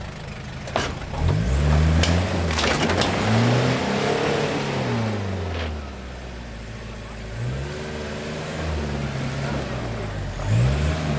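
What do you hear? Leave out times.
Off-road 4x4's engine revving in short bursts, its pitch climbing and dropping again and again, with a few sharp knocks along the way.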